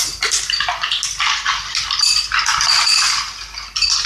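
Plastic cereal bag crinkling as it is handled and tipped to pour cereal into a bowl of milk, in several short rustling bursts.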